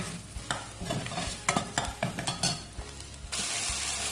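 A metal ladle stirs and scrapes chopped onions and garlic in a stainless steel pot, with repeated clinks and scrapes against the pot over a low sizzle. About three seconds in, a steady frying hiss starts abruptly and takes over.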